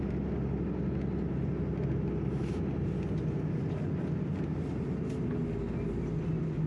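Steady engine drone and road noise heard from inside a moving vehicle.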